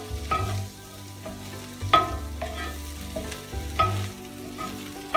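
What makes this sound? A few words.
stirring pan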